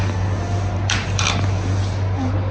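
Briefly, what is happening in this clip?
Plastic slime tubs and lids handled on a hard tabletop.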